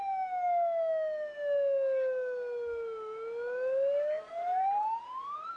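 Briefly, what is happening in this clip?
Handheld megaphone's built-in siren wailing in a slow cycle.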